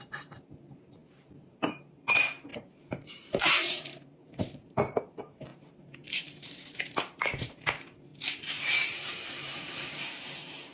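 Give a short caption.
Laundry containers being refilled and handled: a run of sharp clicks, taps and glassy clinks from caps, lids and glass jars.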